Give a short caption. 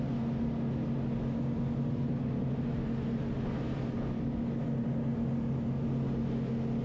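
Motorboat engine running steadily at cruising speed, a constant low drone, with the rush of water from the wake.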